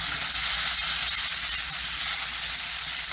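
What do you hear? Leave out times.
Sliced onion and carrot rounds sizzling in olive oil in a frying pan, turned with a silicone spatula. The sizzle slowly fades.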